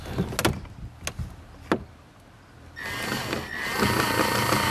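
A few light clicks, then the Impala's electric power window motor whining steadily for about three seconds as the door glass moves.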